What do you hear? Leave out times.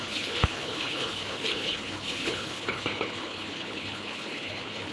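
Mushrooms sautéing in oil with onion and spices in a clay pot, a steady sizzle.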